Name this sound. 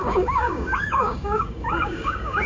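puppy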